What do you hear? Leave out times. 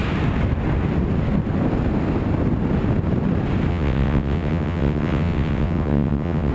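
Wind buffeting the microphone of a camera carried by a skier going fast downhill: a steady, loud low rumble.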